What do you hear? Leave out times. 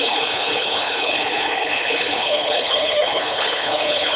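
CNC router spindle running steadily with a small end mill routing shapes out of a plywood sheet: a steady high whine over the grinding of the bit through the wood.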